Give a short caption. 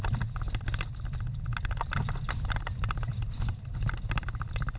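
Vehicle driving slowly over a dirt road, heard from inside the cabin: a steady low engine and tyre rumble with frequent small knocks and rattles from the rough surface.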